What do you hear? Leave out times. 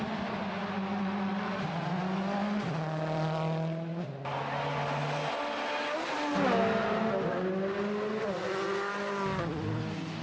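Rally car engines running hard as the cars pass, the engine note rising and falling through revs and gear changes. The note changes abruptly a couple of times where separate passes are cut together.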